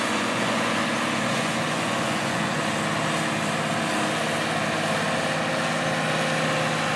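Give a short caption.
AGCO White 8810 tractor's diesel engine running steadily under load while pulling a tillage implement through a field.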